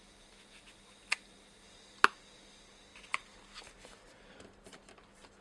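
Handling of a black e-reader cover for a Sony PRS-T3: three sharp clicks, the second much the loudest, then lighter ticks and soft scuffing as the cover is opened out.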